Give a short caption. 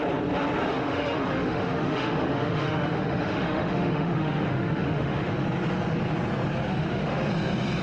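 Pilatus PC-24's twin Williams FJ44-4A turbofans at takeoff power as the jet lifts off and climbs past.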